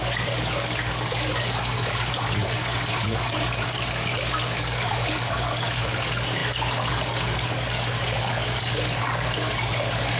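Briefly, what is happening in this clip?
Water trickling and lapping in an indoor fish pond, with small splashes as a hand dips food into the water and fish feed at the surface, over a steady low hum.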